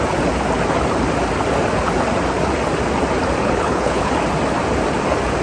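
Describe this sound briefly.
Mountain stream rushing over rocks: a steady, even rush of water that starts abruptly at the outset.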